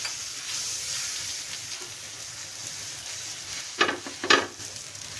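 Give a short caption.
Buttered pav buns sizzling on a hot tawa, a steady hiss that slowly dies down.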